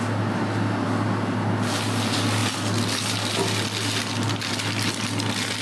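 Water running and splashing, starting about two seconds in, over a steady low hum.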